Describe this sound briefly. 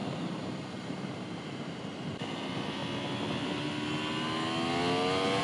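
Aprilia RSV4 RF's V4 engine pulling under acceleration, heard onboard with wind rush.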